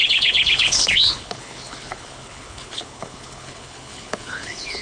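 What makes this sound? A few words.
bird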